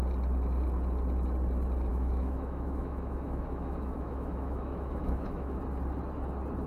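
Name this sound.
car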